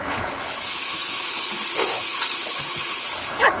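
Steady background hiss with two faint clicks about halfway through, then a man starts to speak just before the end.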